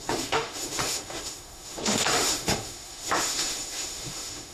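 Knocks and clatters of objects being handled in a workshop, the loudest a sharp bang about two seconds in and a smaller knock about a second after it.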